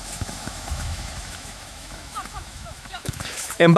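Light knocks of running feet and ball touches on a wet plastic tile futsal court, with a man's voice starting near the end.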